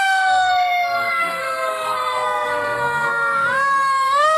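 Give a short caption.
Fire engine sirens wailing: one long tone slowly falling in pitch.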